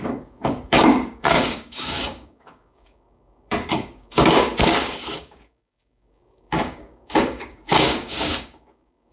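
A ratchet on a 10 mm socket loosening bolts, in three spells of short ratcheting strokes with pauses between.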